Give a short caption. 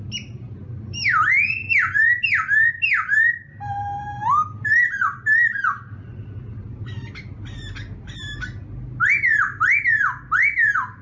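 Caged khướu mun laughingthrush singing loudly: a long run of varied whistled phrases, mostly quick falling slurred notes in groups of three or four, broken by a fast rattling series and a sweeping call.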